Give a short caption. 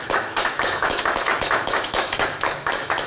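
Hand clapping from a few people.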